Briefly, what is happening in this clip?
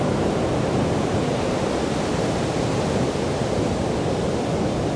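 Caribbean Sea surf breaking and washing up on a beach, heard as a steady rush of noise, swelling slightly a few times.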